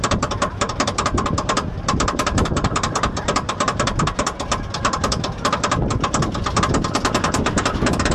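Roller coaster lift-hill chain pulling the train up the hill: a rapid, even clatter of anti-rollback dogs clicking over the ratchet, about eight clicks a second, over a rumbling chain and train.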